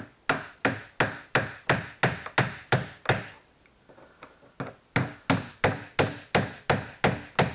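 A hammer striking the end of a flathead screwdriver held against the ridges of a snowmobile fuel tank's locking ring, driving the ring round to tighten it. The taps come steadily at about three a second, with a pause of almost two seconds about midway before the tapping resumes.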